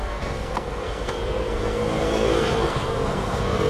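A Jaguar XF's front door handle is pulled and the latch clicks open about three quarters of a second in, followed by a fainter click, over the steady hum of a car engine running.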